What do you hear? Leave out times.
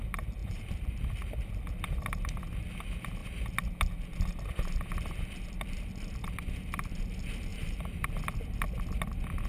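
Wind and road rush at a camera on the hood of a Corvette at track speed, with the car's low running noise underneath.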